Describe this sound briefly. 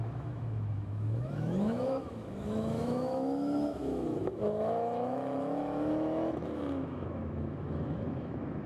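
Cars driving off one after another and accelerating past, their engines revving up through the gears in repeated rising sweeps of pitch that drop back at each shift.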